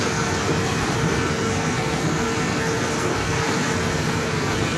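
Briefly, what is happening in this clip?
Loud, steady machinery noise of an aluminium ingot casting line, with a constant mid-pitched hum running through it.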